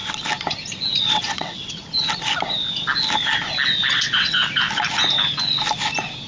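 Many short, high chirping calls, each dipping slightly in pitch, repeating several times a second. Scattered sharp taps, likely a knife on a wooden chopping board as green chillies are cut.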